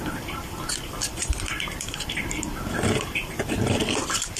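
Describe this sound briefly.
A plastic scraper card scraping across a metal nail-stamping plate, faint.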